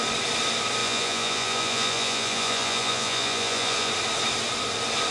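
Jet engine idling: a steady rushing noise with a high, even whine.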